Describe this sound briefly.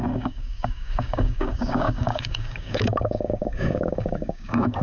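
Water sloshing and splashing against a small boat in a sea cave, with irregular knocks and a steady low rumble underneath.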